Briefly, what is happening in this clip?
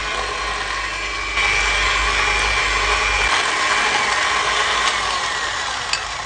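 National electric hand mixer running, its beaters whirring through butter and sugar in a stainless steel bowl while creaming.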